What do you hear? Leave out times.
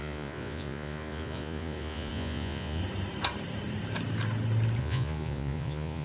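Hands rubbing and handling soaked Chinese potatoes in a steel bowl of water: wet squishing with scattered clicks and taps against the steel.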